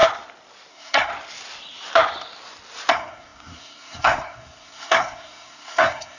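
Big hammer striking a thick round of very hard acacia wood seven times, about once a second. Each blow is a sharp knock with a short ringing tail, like hitting metal, the sign of how hard and dense the acacia is.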